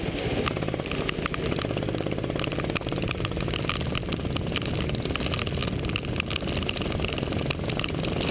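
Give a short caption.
Go-kart's small engine running hard on a wet track.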